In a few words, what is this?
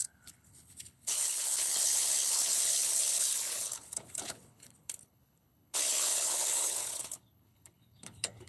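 power tool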